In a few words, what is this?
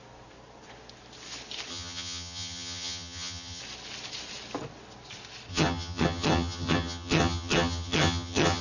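soap mold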